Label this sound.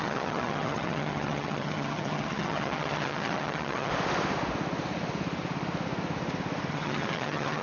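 ocean waves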